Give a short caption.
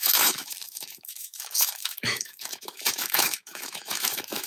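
A trading card pack's wrapper being torn open and crinkled by hand: irregular crackling rips.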